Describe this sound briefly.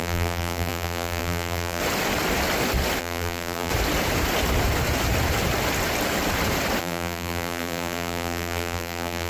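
Shallow river flowing over rocks: a steady rushing of running water.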